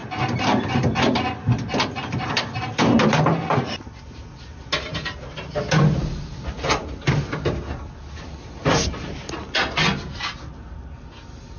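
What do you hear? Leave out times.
Cordless drill drilling through a sheet-metal floor patch in a truck cab, for pop rivets, in several short bursts with clicks and knocks between.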